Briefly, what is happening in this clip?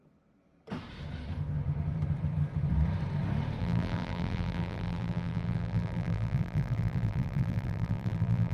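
1962 Saab 96's three-cylinder two-stroke engine starting from cold after decades in storage.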